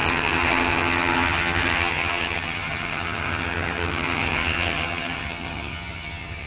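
Car traffic on a rain-wet road: the hiss of tyres on wet tarmac, loudest in the first two or three seconds as a car goes by and then slowly fading, with a low rumble underneath.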